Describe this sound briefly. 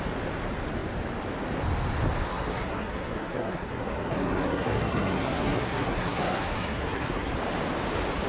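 Ocean surf breaking against a rocky shoreline and washing back, the rush of water swelling and ebbing.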